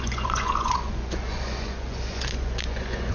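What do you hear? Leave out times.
Red wine pouring faintly from a bottle into a wine glass.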